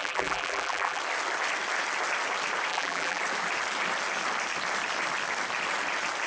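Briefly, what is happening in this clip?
Audience applauding, a steady, even round of clapping.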